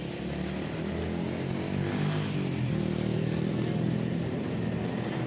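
A vehicle engine running steadily, growing a little louder about two seconds in.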